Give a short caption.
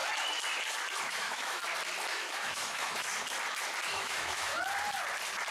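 Audience clapping and cheering, with a few short rising-and-falling whoops.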